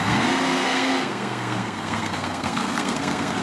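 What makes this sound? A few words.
monster truck engine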